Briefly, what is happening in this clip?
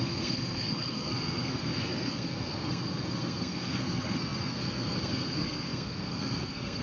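Aero L-29 Delfin's single Motorlet M-701 turbojet running with a steady high whine over a broad rush of jet noise as the jet lands and rolls out along the runway.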